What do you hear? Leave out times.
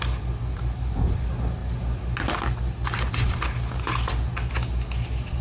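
Packaging handled by hand.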